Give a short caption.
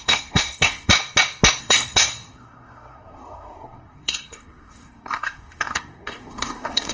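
Hammer blows on an electric motor's shaft and end cover, knocking the motor apart.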